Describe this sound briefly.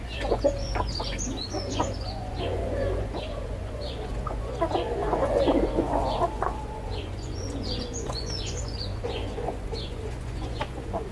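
Backyard chickens clucking softly as they forage.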